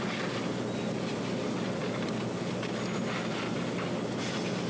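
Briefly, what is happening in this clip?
A hand stirring and squeezing wet Ultracal 30 gypsum-cement slurry in a plastic mixing bucket, breaking up dry clumps: faint, irregular wet squishing over a steady low hum.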